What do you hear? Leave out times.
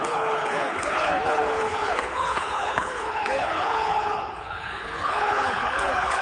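Teammates shouting encouragement, short repeated calls, over thumps of hands striking a pommel horse.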